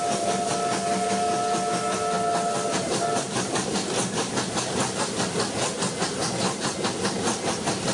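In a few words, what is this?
steam locomotive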